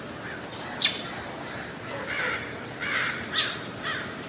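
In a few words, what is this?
bird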